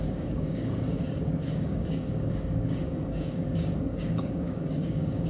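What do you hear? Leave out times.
Steady low background hum and rumble with a faint constant tone running through it, and a few faint ticks.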